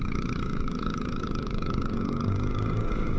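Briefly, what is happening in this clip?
Motorcycle engine running on a moving ride, with heavy wind buffeting the microphone.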